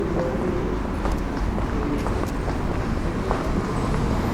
Lithuania, Vilnius, a walk
a walk through machine-free part of Ausros Vartai street